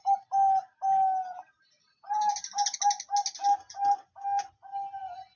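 A Bangkok-type perkutut (zebra dove) cooing: two phrases of soft rapid staccato coos, each ending in longer drawn-out notes, with a pause of about half a second between them. A brief high chirping runs behind the second phrase.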